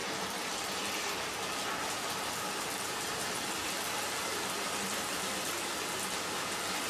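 Jalebi batter frying in a pan of medium-hot desi ghee: a steady sizzle of bubbling fat.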